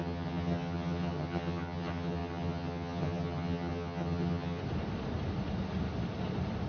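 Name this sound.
subway train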